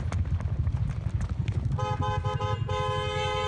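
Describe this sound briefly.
Motorcycle engine running with wind and gravel noise.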